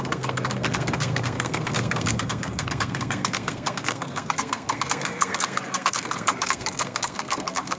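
Hooves of several gaited horses clip-clopping on a paved road, a quick, steady stream of sharp hoofbeats.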